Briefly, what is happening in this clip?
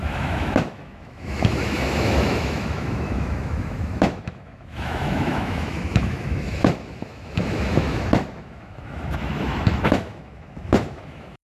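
Aerial fireworks going off.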